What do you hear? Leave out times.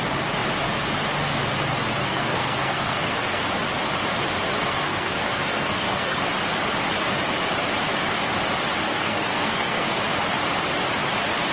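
Heavy rain pouring steadily onto leafy trees, a dense, even hiss with no let-up.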